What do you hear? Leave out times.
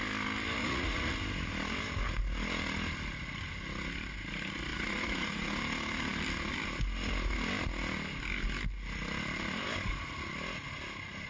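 Dirt bike engine running on a rough trail ride, its pitch rising and falling as the throttle opens and closes.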